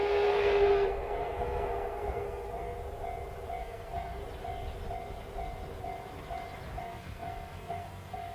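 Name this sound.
steam whistle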